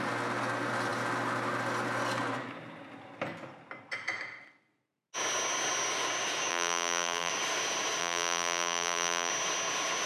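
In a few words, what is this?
milling machine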